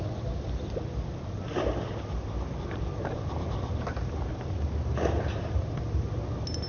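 A steady, high-pitched insect drone, over a low rumble of wind on the microphone, with a couple of faint soft knocks.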